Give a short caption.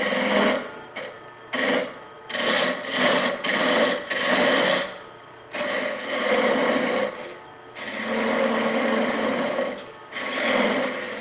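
Spindle gouge cutting a Banksia pod spinning on a wood lathe.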